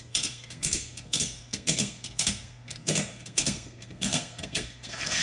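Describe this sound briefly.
Ratchet strap buckle being cranked.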